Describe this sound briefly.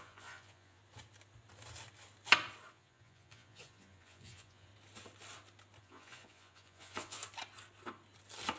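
Kitchen knife cutting a head of white cabbage on a wooden cutting board in irregular strokes.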